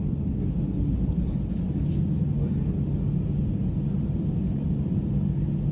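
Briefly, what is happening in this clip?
Cabin noise of an Airbus A320 taxiing on its idling jet engines: a steady low rumble with a faint hum.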